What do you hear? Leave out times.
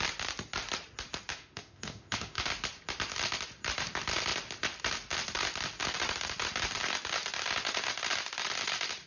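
Ground fountain firework crackling: a dense, rapid stream of small pops.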